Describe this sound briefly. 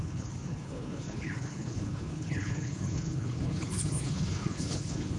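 Steady low rumble of a motor vehicle engine running.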